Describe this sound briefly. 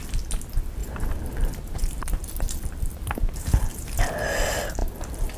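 Close-miked wet chewing and lip-smacking of a mouthful of rice and curry, with many quick clicks throughout.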